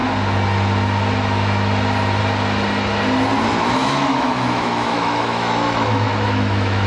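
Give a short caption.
Classic Porsche 911's air-cooled flat-six engine idling steadily.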